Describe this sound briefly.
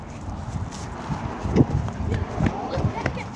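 A child's brief high shout.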